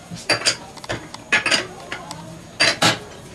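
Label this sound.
socket wrench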